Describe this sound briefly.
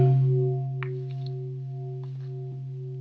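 A struck bell ringing on after the strike.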